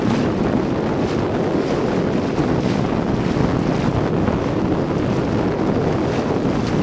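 Steady wind buffeting the microphone over the rush of choppy water, with small splashes and slaps of waves against a hull.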